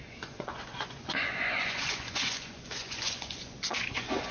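Trading cards and foil pack wrappers being handled: a scatter of soft taps, scrapes and short rustles.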